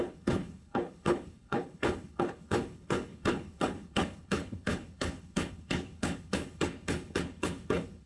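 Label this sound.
hammer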